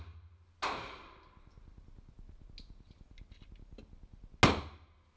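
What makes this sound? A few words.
pistol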